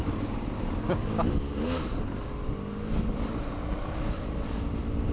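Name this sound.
motorcycle engine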